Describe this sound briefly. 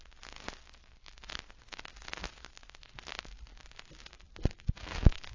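Vinyl flexi-disc surface noise: the stylus running in an unmodulated groove gives a steady crackle of small clicks.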